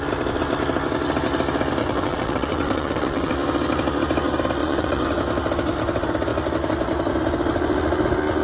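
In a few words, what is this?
motorcycle engine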